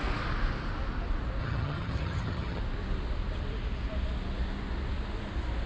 cologne, barbarossaplatz, verkehrsabfluss luxemburgerstrasse - koeln, barbarossaplatz, verkehrsabfluss luxemburgerstrasse 02
strassen- und bahnverkehr am stärksten befahrenen platz von köln - aufnahme: nachmittags
soundmap nrw: